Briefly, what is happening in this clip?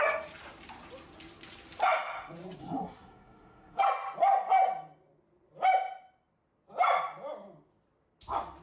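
Dog barking in short, sharp barks: a few fainter ones early.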